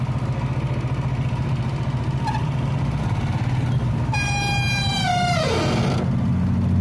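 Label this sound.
motorcycle engine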